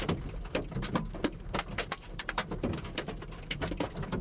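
Raindrops tapping irregularly in quick succession, about six or seven sharp taps a second, during a tornado-producing thunderstorm.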